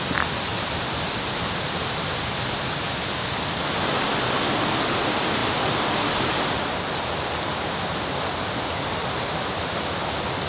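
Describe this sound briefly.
Mountain stream rushing over rocks in small cascades, a steady sound of running water.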